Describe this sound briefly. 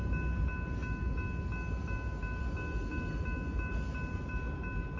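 A freight train's cars rolling past a grade crossing: a steady low rumble of wheels on rail. Over it the crossing signal's warning bell rings with a steady high tone.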